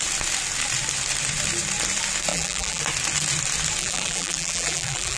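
Raw basmati rice frying in a little oil and ghee in a metal pot: a steady, light sizzle. A metal spatula turning the rice clicks against the pot a couple of times, most sharply about three seconds in.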